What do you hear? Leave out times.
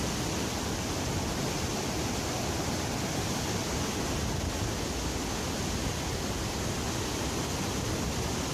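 Huka Falls: the Waikato River rushing through its narrow rock gorge as whitewater rapids, a loud, steady, dense rush of water.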